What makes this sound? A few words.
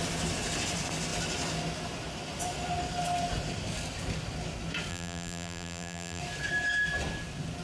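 tram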